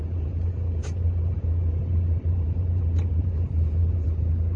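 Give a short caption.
Mercedes-Benz Arocs truck's diesel engine idling steadily, heard from inside the cab as a low, even hum, with a few brief clicks.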